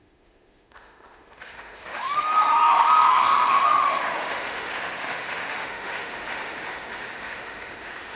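Audience applauding and cheering. It starts about a second in after a brief silence, builds quickly, includes one long, high sustained cheer near its peak, then gradually dies down.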